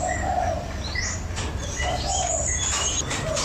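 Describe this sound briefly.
Wild birds chirping and calling.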